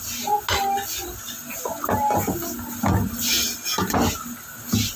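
Kitchen utensils and dishes clinking and knocking, about six sharp clinks spread out, the loudest right at the start and about four seconds in.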